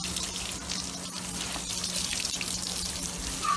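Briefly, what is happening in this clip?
Water from a hose spraying and dripping onto a wet dog and the floor: a steady hiss with many small splashes.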